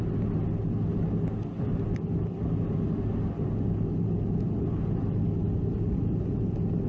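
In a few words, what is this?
car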